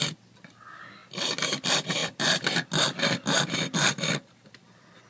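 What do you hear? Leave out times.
Jeweler's saw cutting through copper sheet.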